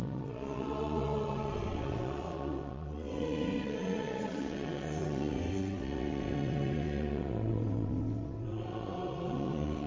Tours, France - Mass in the cathedral
The afternoon mass in the Saint-Gatien cathedral. It's only the beginning of the mass as it's quite soporific.
13 August 2017